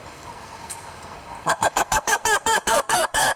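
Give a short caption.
A lemur calling: a quiet stretch.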